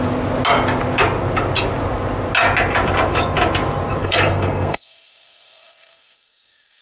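Hand wrench working bolts that hold a steel rail to a truck frame: a handful of sharp metal clinks and scrapes, irregularly spaced. About five seconds in the sound drops abruptly to a faint hiss.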